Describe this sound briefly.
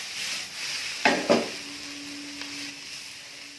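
Sliced vegetables and sausage stir-frying in oil in a non-stick frying pan: sizzling, with sharp taps and scrapes of a metal slotted spatula against the pan.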